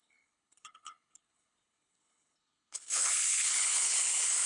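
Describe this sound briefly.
High-pressure washer jet blasting an aluminium Coca-Cola can.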